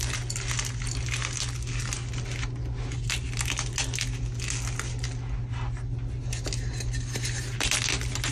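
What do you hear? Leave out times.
Bare hands crushing thin slabs of plain white gym chalk, crunching and crumbling them into chunks and powder.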